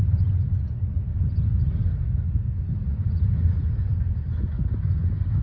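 Double-stack intermodal freight train rolling past at a distance, a steady low rumble.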